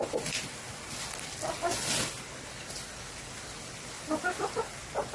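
Chickens clucking in short, quiet notes: a quick run of about four at the start, a few more around two seconds in, and another run near the end.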